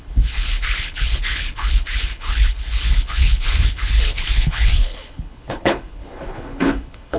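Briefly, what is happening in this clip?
Cards or packaging being handled out of view.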